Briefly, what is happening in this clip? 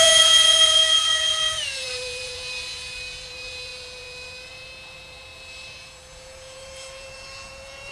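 The 50 mm electric ducted fan of a small RC F-16 jet in flight, a high whine.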